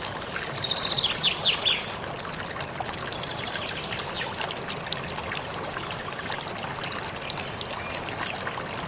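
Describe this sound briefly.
Mountain waterfall falling from a height and splashing into its pool, a steady rushing of water. Over it, birds call in several short bursts of quick repeated chirps and trills.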